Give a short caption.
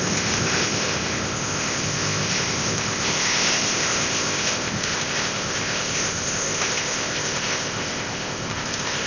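Mercedes-Benz OM-924 LA four-cylinder inline turbodiesel (218 hp) of an OF-1722M bus running on the move, heard from inside the bus, with road and body noise over the engine.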